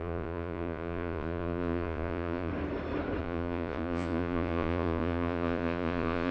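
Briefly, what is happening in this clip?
Three EMD SD40-2 diesel-electric locomotives, each with a 16-cylinder two-stroke diesel, running as they lead a loaded ballast train. They sound as a deep engine hum with a steady drone that grows steadily louder as the train draws closer.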